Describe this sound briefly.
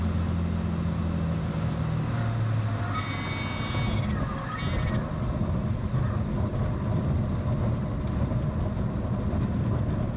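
Single-engine light aircraft's piston engine droning steadily at reduced power on approach.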